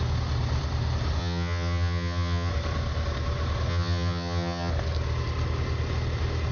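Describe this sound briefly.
Light aircraft's piston engine and propeller running steadily, heard from inside the cockpit as a deep, even drone.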